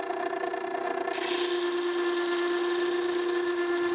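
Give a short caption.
Makita 9820 electric water-stone grinder running with a steady humming whine while a chisel bevel is ground free-hand on its wheel.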